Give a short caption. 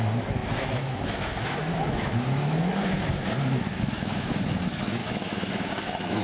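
Rally cars' engines revving hard through a tight corner, the pitch climbing and dropping repeatedly with throttle and gear changes.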